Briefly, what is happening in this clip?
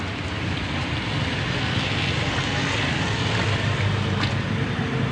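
Steady street traffic and background noise, with a few sharp clinks of a metal ladle against the aluminium soup pot.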